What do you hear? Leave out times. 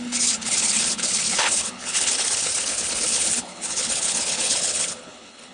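A spinning abrasive disc on a rotary power tool sanding and polishing the steel head of a hammer.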